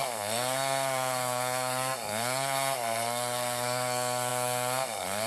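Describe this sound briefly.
Two-stroke chainsaw at full throttle ripping a mango log lengthwise into boards.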